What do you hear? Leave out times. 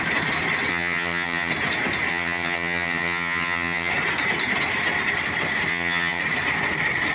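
Tractor engine running while a trailed corn harvester chops dry corn stalks, with a steady high whine over the rumble of the machinery.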